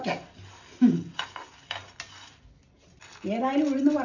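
Wooden spatula stirring and scraping dry grains around a non-stick frying pan as they dry-roast, with several sharp scrapes and clicks in the first two seconds. A woman's voice comes in near the end.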